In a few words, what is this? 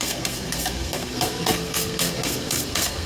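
spoon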